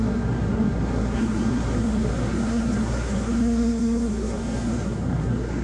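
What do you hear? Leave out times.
Ride-on lawn mower engine running steadily at mowing speed, with a strong even hum.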